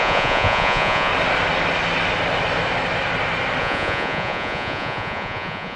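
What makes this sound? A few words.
passenger train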